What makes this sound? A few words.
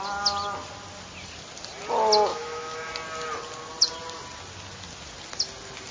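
animal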